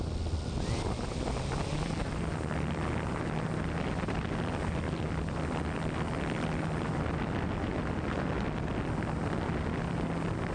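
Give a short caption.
Multirotor quadcopter's electric motors and propellers running loud and close, heard from the camera on board as it lifts off and flies.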